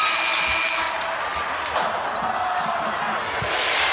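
Arena crowd noise during live basketball play, with a basketball bouncing on the hardwood court and a few short high squeaks in the first second.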